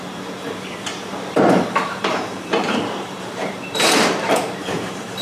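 Hard plastic knocks and clicks of a car headlight housing being set onto its mounting pegs, with one sharp clunk a little under one and a half seconds in, then short bursts of a cordless impact driver running, the last starting near the end.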